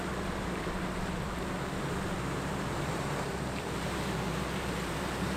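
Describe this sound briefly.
A Nissan Navara ute running as it wades through a shallow, stony river.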